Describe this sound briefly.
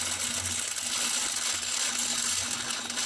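Electric arc welder crackling steadily while a short stitch weld is laid on a steel mower bagger mounting bracket.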